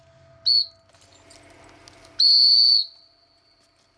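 A handler's dog whistle blown twice, high and shrill: a short blast under a second in, then a longer blast of about half a second past the middle, the call and direction signal to a retriever working the downed geese.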